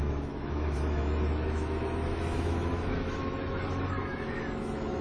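Dennis Trident 2 double-decker bus engine heard from inside the passenger saloon, pulling under load with a deep steady drone. It eases briefly about half a second in, then drops back in the second half before picking up again near the end.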